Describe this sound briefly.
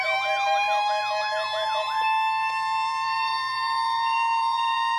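Sirens layered together.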